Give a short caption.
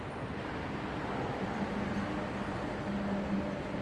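Steady road traffic noise.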